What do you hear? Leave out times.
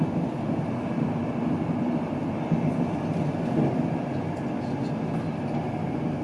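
Steady rumble of wheels on the rails heard inside a Mark 4 passenger coach of an InterCity 225 hauled by a Class 91 electric locomotive at speed, with a few sharp clicks.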